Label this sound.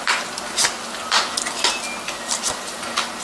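playing cards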